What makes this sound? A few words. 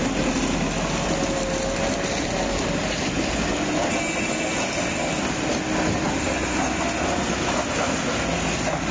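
tractor engine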